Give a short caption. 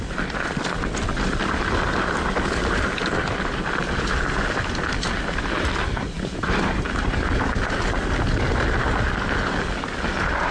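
Mountain bike ridden fast down a rough, rutted dirt trail: wind rushing over the microphone, tyres rumbling on dirt and the bike rattling over bumps. Short knocks come throughout.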